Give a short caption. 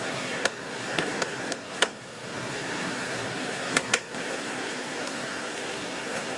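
Irregular knocks and clatter of pots and utensils in a street-food stall kitchen, over a steady hum.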